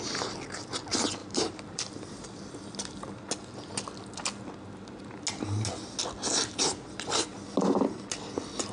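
Close-miked chewing and biting of a person eating grilled lamb ribs in chili sauce: many short sharp mouth clicks, with a louder mouth sound about seven and a half seconds in.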